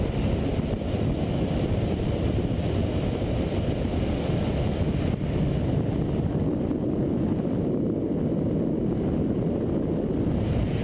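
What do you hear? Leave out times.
Steady wind rush and road noise on the microphone of a Yamaha MT-09 Tracer motorcycle riding at speed, with the engine running beneath.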